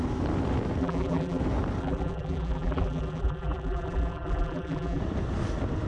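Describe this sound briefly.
Enduro dirt-bike engines revving, their pitch rising and falling as the throttle opens and closes, over heavy wind noise on the microphone.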